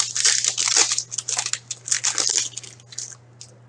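A hockey card pack's wrapper being torn open and crinkled: a dense crackling for about two and a half seconds, then a few light ticks as the cards are handled.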